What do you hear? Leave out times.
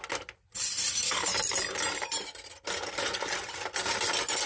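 Dishes being washed by hand in a plastic basin of water: a glass jar and plastic cups clinking and knocking against the basin, with water sloshing.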